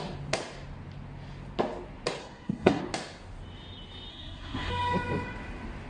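Xiangqi pieces clacked down and slid on the board, several sharp clacks over the first three seconds. About four seconds in, a steady horn-like tone sounds for over a second, then fades.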